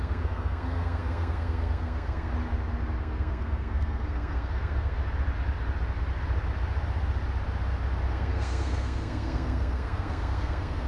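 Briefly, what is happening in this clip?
Diesel locomotive engine running close by with a heavy, steady low rumble.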